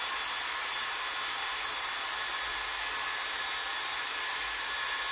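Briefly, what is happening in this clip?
Cordless drill motor running steadily at low speed, winding strands of cut plastic grocery bags into twisted rope. It makes an even whirr with a faint whine, and starts suddenly.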